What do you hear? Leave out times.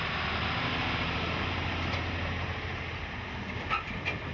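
Heavy diesel construction machinery running: a Caterpillar wheel loader and Komatsu excavators.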